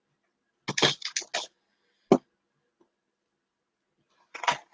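Short clatters and knocks of kitchen things being moved about while rummaging for a bag of raisins: a quick cluster of several about a second in, a single knock a moment later, and another cluster near the end.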